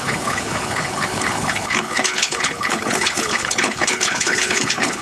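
Threshing machine running with a steady mechanical clatter, then a belt-driven jaw stone crusher crunching stone, with a quick run of sharp cracks from about halfway.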